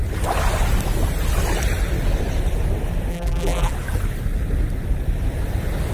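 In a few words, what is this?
sea waves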